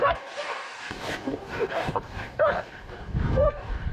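Wind rushing over a head-worn microphone and scuffing as a person sprints and dives onto a plastic tarp. Four short yelping cries that rise and fall in pitch are heard during the dash and the landing.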